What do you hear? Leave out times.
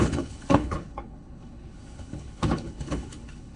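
Refrigerator freezer door and its plastic ice bin being opened and handled: a series of sharp plastic clunks and rattles in two clusters.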